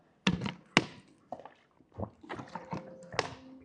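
Drinking from a thin plastic water bottle: the plastic gives two sharp crackles about half a second and a second in, followed by softer handling noises as the bottle is put back down.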